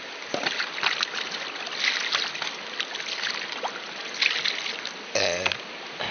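River water flowing over rocks, a steady rushing, with a few short clicks and a brief voice-like sound about five and a half seconds in.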